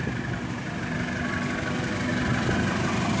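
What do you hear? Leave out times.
Diesel-electric locomotive hauling passenger coaches approaches a station platform.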